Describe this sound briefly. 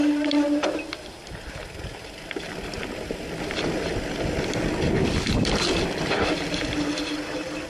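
Mountain bike descending a dirt singletrack, heard from a camera on the bike. Wind rushes over the microphone while the tyres and frame rattle and knock over the rough trail, with loud gusts at the fastest stretches.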